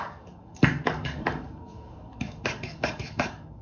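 Pump-top bottle of hair styling foam being shaken by hand: quick clicking knocks in two runs of about five a second, one in the first second and a half and another near the end.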